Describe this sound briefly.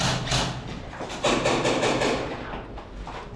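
Airsoft rifle fire in two rapid full-auto bursts.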